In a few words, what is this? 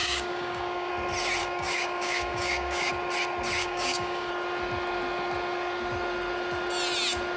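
electric nail file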